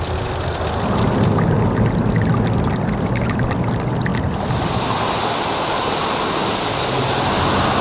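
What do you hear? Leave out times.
Snowmelt running down rock.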